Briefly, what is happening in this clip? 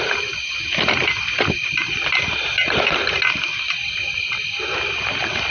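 Footsteps and rustling over dry grass.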